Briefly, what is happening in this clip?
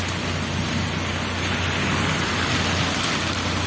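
Steady rain falling, with a low steady hum underneath.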